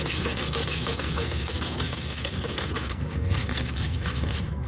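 Sandpaper rubbed over polished steel armour plate in quick back-and-forth strokes, a dense scratchy hiss that stops abruptly about three seconds in. Fainter rubbing strokes follow.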